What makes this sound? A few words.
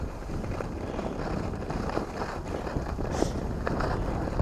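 wind, skis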